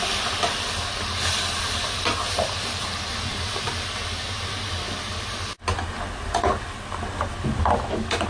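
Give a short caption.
Sizzling of onion, garlic and ginger sautéing in oil in a metal pot, with a metal ladle scraping and clicking against the pot.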